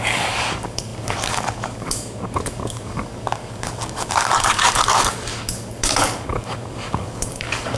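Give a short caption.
Raw collard green leaves crinkling and rustling in faint, scattered crackles as a vegetable-filled wrap is folded and rolled by hand on a wooden cutting board.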